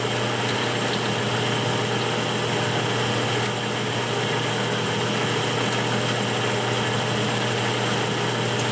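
Metal lathe running steadily under power, its motor and geared headstock giving an even hum with the carriage driven along the leadscrew in the threading feed.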